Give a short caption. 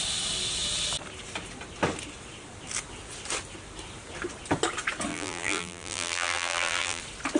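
Water splashing in an aluminium basin as leafy greens are washed by hand. Scattered splashes come first.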